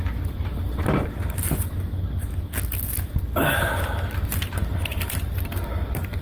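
Handling noise against a steel security cabinet: a few light clicks and knocks, the sharpest about half a second in, with a steady low hum beneath.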